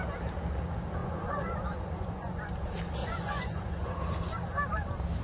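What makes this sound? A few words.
goose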